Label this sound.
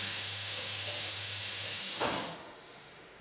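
water tap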